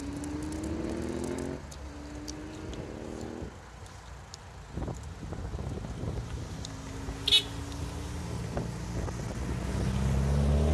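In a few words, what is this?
car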